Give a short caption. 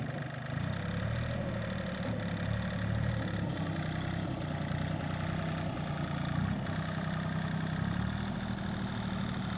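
Iseki TU-155 compact tractor's small diesel engine running while it pushes earth with its front dozer blade, the engine note shifting in pitch with the throttle and load.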